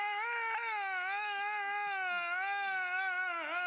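A man's voice holding one long, high, wavering sung note, a chanted lament in a zakir's majlis recitation, amplified through microphones. The note sinks a little near the end.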